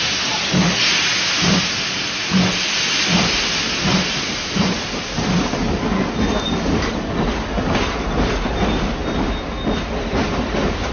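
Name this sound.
steam locomotive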